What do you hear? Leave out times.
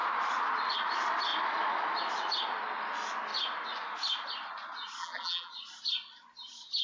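Small birds chirping.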